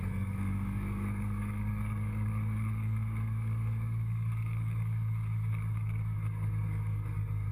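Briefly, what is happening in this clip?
Road vehicle's engine droning steadily while driving, its pitch shifting a few times as it changes speed or gear.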